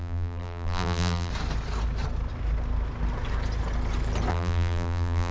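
Off-road 4x4 engine running with a steady low rumble, joined from about a second in by bursts of rough, hissing noise.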